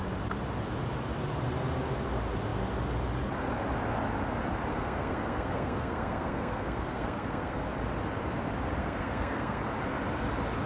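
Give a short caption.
City street ambience: a steady wash of road traffic from passing cars.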